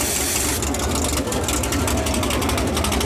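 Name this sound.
drag car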